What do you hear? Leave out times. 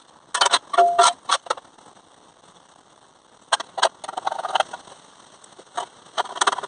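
A small screwdriver scraping and prying old gasket out of the groove of a Rover V8 rocker cover: irregular clusters of sharp metal-on-metal scratches and clicks.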